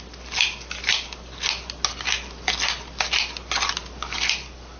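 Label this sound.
scissors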